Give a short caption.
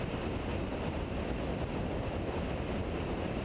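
BMW F650GS motorcycle ridden at steady road speed: the engine's running mixed with wind rushing over the onboard microphone, a loud, even, unbroken noise.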